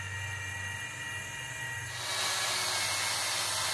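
Ryobi cordless drill spinning a foam buffing pad with cutting compound against a painted helmet shell: a steady motor whine with the hiss of the pad on the paint. About two seconds in it becomes louder and hissier.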